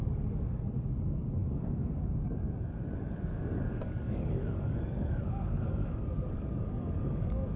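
Motorcycle engines running in a slow mass ride, a steady low drone with wind noise on the microphone. From about two and a half seconds in, a thin high tone holds, wavering briefly in the middle.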